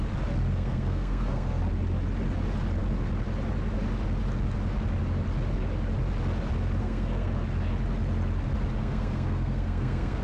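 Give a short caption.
Zodiac boat's outboard motor running steadily under way: a loud, even low drone, with wind and water rushing over it.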